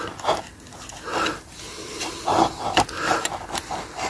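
Plastic body and chassis of a Hornby OO gauge model locomotive being handled and pushed together: faint scraping and rubbing with a few light clicks, the sharpest about three seconds in.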